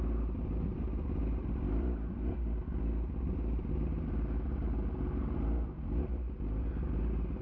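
Sportbike engine running at low revs as the motorcycle rolls slowly, a steady deep rumble with its pitch briefly rising and falling twice, about two and five and a half seconds in.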